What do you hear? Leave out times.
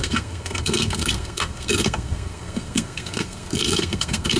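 Computer keyboard typing.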